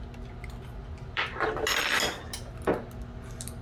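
Metal spoons clinking and scraping against glass cereal bowls: a few separate clinks, with a short louder scrape near the middle.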